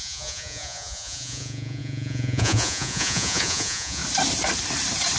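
A water buffalo gives a low moan that swells for about a second. It is followed by two loud thumps and the crackling rustle of a dry straw bundle being carried.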